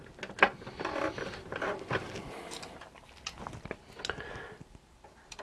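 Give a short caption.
Stiff insulated electrical wire being handled and worked into a breaker subpanel: irregular light clicks, taps and rustles against the metal box.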